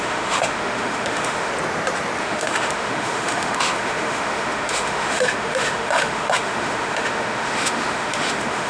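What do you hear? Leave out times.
Rain.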